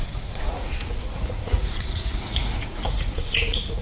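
Handheld eraser wiping a whiteboard in rubbing strokes, with a few short squeaks in the second half.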